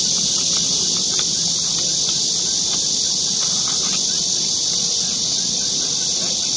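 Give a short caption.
Steady high-pitched insect chorus: a dense, unbroken buzzing that doesn't let up.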